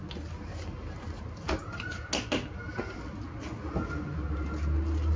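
Soft, oiled bread dough being pinched off and rounded into balls by hand on a granite counter: quiet sticky handling noise, with three sharp slaps a little past one and two seconds in.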